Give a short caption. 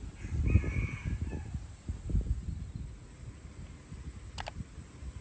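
Breeze gusting over the microphone as an uneven low rumble.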